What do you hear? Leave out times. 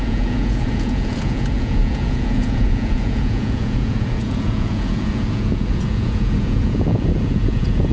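Steady low rumble of engine and tyre noise inside a car's cabin while driving.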